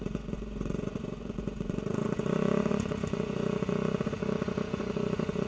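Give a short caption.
Dirt bike engine running steadily.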